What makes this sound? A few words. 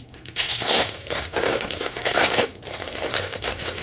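plastic wrapper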